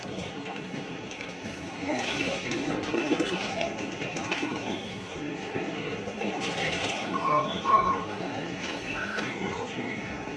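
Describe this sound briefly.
Busy metro station ambience: many people talking and walking, with the rolling rumble of a wheeled shopping trolley on the tiled floor, and a few louder swells along the way.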